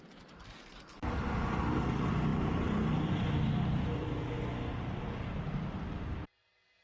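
Wind buffeting the microphone of a camera riding on a moving bicycle, a loud, even rumble and rush. It starts abruptly about a second in, after quieter riding noise with a few clicks, and cuts off suddenly near the end.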